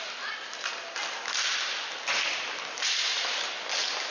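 Inline hockey sticks and skates on a plastic rink floor: a string of about five sharp slaps and scrapes, each trailing off in a hiss.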